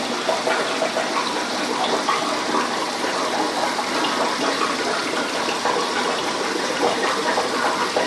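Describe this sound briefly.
Steady rush and trickle of water circulating in an aquarium, with a fine crackling, bubbly texture.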